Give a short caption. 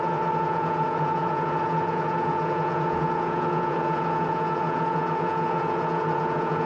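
Metal lathe running steadily at speed, its chuck spinning a steel bar, giving a constant whine made of several steady tones.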